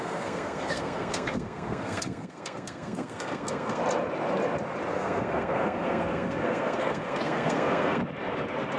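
Jet airliner on approach to land, its engine noise a broad, steady rush that grows louder about three and a half seconds in as the aircraft draws closer.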